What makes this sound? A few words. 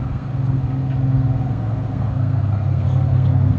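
vehicle engine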